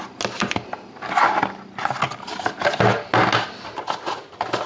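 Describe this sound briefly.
Plastic shrink wrap crinkling and tearing as it is pulled off a trading-card box, in repeated bursts of rustling with short gaps between them.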